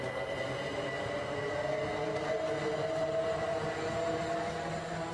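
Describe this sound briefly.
Thameslink Class 387 electric multiple unit pulling away and accelerating: its traction motors give a whine of several tones that climbs steadily in pitch.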